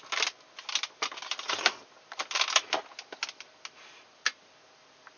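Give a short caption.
Plastic clicks, taps and scrapes from a car's removed instrument cluster housing being handled and turned over by hand. They come in irregular bursts.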